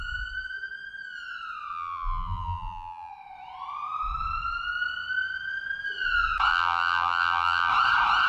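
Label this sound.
siren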